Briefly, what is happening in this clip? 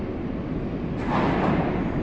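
Moscow metro 81-740 Rusich train approaching through the tunnel and pulling into the station.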